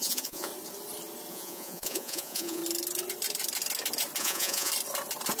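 A small machine running with a fast, steady clatter.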